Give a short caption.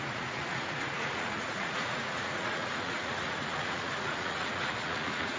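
Groundnut grading machine in a seed mill running steadily, with a constant rattle of shelled groundnut kernels pouring through it.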